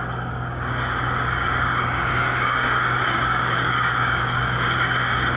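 Boat engine running steadily, with a constant low hum under a loud hiss of wind and water.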